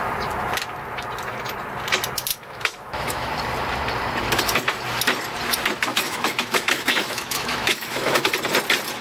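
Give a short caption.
Manual chain hoist being hauled to lift a stack of steel plate.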